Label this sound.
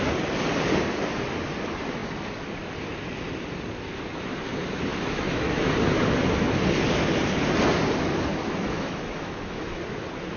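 ocean waves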